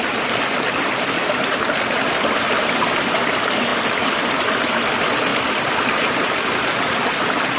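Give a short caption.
Woodland stream flowing: a steady, even rush of running water.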